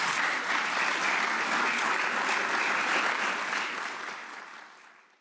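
Audience applauding steadily, then fading out over the last second or so.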